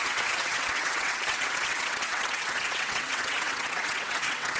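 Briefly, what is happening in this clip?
A large seated audience applauding steadily, a dense continuous patter of many hands clapping.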